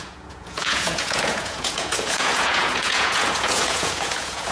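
Large paper calendar sheets rustling and crinkling as they are handled and smoothed flat on a table, in uneven bursts with a sharp crackle now and then, after a brief lull at the start.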